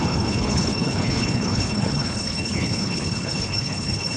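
Insects trilling steadily at a high pitch, with a short falling chirp about every second and a half, over a low outdoor rumble.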